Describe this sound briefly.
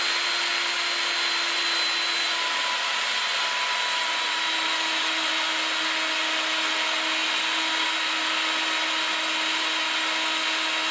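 Porter-Cable 3¼-horsepower router running at high speed with a coving bit, cutting a cove into a solid-surface countertop backsplash.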